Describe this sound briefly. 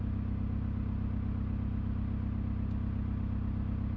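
An engine idling steadily.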